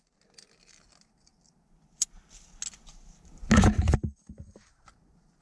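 Metal climbing gear clinking and clicking, carabiners and protection on a trad rack being handled. Scattered single clicks lead into a louder flurry of clatter about four seconds in.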